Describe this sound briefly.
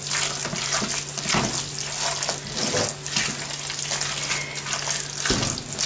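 Wooden spoon working raw minced beef and chopped onion in a plastic bowl: repeated wet squelching and scraping strokes, with a steady low hum underneath.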